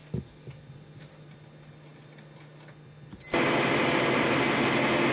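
A soft knock and a few faint clicks over a low hum. Then, about three seconds in, the steady running of a utility bucket truck's engine cuts in abruptly and loudly.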